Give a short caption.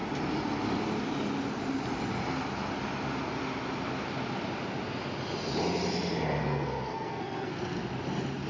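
Heavy fire trucks driving by with their engines running, one after another.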